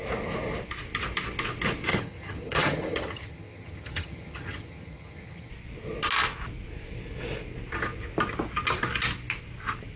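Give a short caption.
A #0 Phillips screwdriver turning small screws out of a projector's keypad circuit board: faint scattered clicks and scrapes of the bit and screws.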